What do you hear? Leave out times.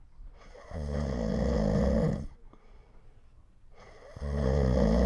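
A sleeping person snoring.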